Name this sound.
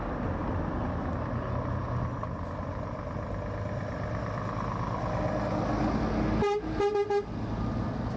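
truck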